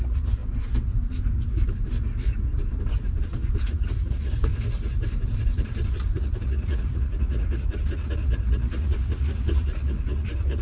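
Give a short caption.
Nursing mother dog panting steadily, with many small clicks from her newborn puppies suckling milk.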